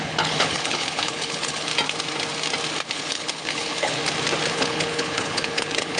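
Fried rice with egg and chicken sizzling on an electric teppanyaki griddle, with irregular quick clicks and scrapes of wooden chopsticks stirring it.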